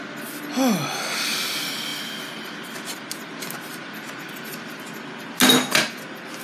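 Two sharp knocks about a third of a second apart, from a hard object striking the workbench. A brief falling tone sounds about half a second in.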